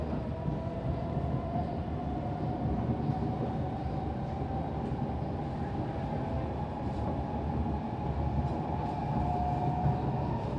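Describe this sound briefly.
Siemens C651 MRT train heard from inside the car as it accelerates.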